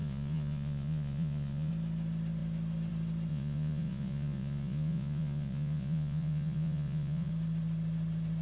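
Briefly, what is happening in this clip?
Turbocharged 168 hp engine of a RotorWay A600 Talon kit helicopter running on the ground.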